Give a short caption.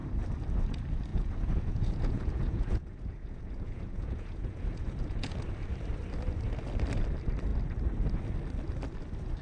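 Wind buffeting the microphone while a mountain bike rolls fast down a rough, rutted dirt track, with steady tyre rumble and frequent sharp knocks and rattles as the bike and camera jolt over bumps.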